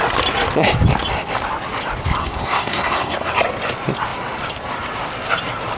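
Dogs playing rough on a dirt slope: paws scuffling and footfalls on the ground, with a brief louder sound about a second in.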